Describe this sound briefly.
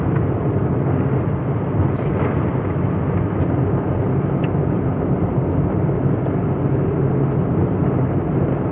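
Steady car noise heard from inside the cabin: the engine and the tyres running on a hail-covered road.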